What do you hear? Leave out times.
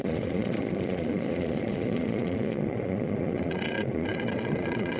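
Steady roar of a forced-air torpedo heater, broken by several bursts of welding-arc hiss and crackle as fittings are welded onto a steel pipe.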